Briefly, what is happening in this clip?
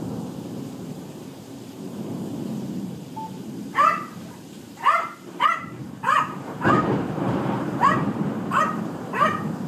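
Thunder from a violent storm rolls in two long low swells.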